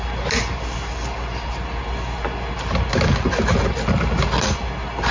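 Light handling noises of small 3D-printed plastic model parts on a cutting mat: a sharp click about half a second in, then a cluster of soft knocks and scrapes about three seconds in with another sharp click, and a short rustle near the end.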